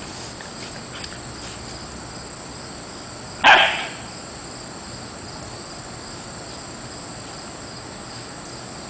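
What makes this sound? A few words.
dog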